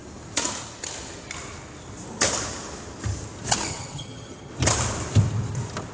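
Badminton rally: five or six sharp cracks of a shuttlecock struck by racket strings, about a second apart, with dull thuds of footfalls on the wooden court floor, the loudest near the end.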